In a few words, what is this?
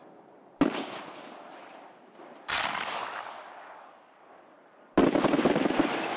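fireworks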